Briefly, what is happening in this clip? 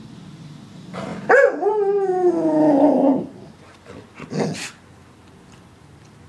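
English springer spaniel vocalizing, 'talking'.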